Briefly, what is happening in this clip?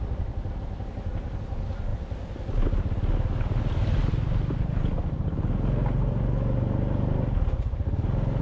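Engine of a moving vehicle running steadily, with heavy wind rumble on the microphone as it rides along.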